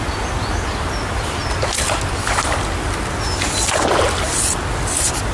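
A hooked small wild trout splashing and thrashing at the water's surface: a few short, faint splashes from about two seconds in, the biggest about four seconds in. Birds chirp faintly in the background.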